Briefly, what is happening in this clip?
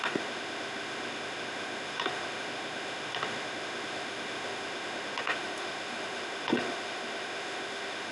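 Computer mouse button clicks, about six of them spread out, several heard as a quick press-and-release pair, over a faint steady hum.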